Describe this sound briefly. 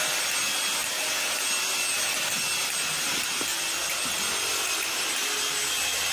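Sheep-shearing machine handpieces running with a steady buzz as their cutters clip through the fleece of sheep.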